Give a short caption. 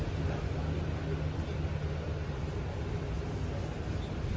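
Scania K230UB single-decker bus's five-cylinder diesel engine running steadily under way, heard from inside the passenger cabin as a low hum, with the hiss of heavy rain and tyres on a wet road.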